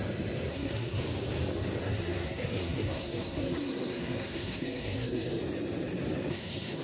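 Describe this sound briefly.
Freight train of covered hopper cars rolling past on a curve, loud and steady, with a high wheel squeal coming and going.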